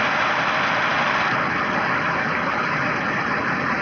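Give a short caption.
Creek water rushing steadily over a low ledge and around rocks.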